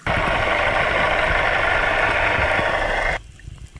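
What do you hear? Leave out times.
Underwater sound picked up through a diving camera's housing.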